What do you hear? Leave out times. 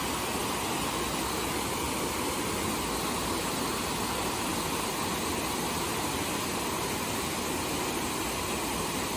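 Creek water spilling over a low stepped weir, a steady rushing of falling water.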